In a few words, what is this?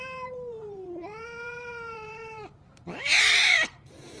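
cat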